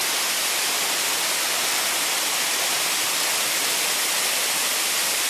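A 15-metre mountain waterfall pouring down a rock face into its plunge pool: a steady, even hissing rush of falling water.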